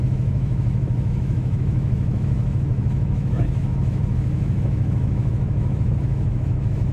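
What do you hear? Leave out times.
A car being driven: a steady drone of engine and road noise with a strong, deep hum that does not change.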